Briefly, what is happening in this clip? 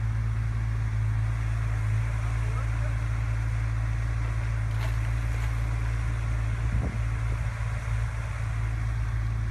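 JCB mini excavator's diesel engine running steadily with a constant low hum while the boom and bucket are worked.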